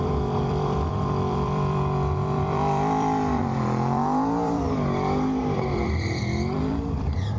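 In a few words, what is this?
car engine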